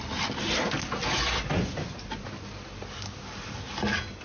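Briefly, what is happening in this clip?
A large kitchen knife slicing roe deer meat into steaks.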